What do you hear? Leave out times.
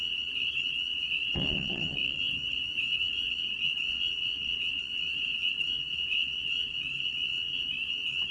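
A chorus of male spring peepers giving their breeding call: many short, high, rising peeps overlapping into a steady shrill din.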